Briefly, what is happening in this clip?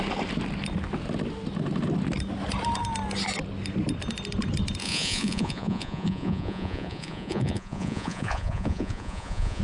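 Sound of a bass being played from a kayak: water sloshing, knocks, and wind on the microphone.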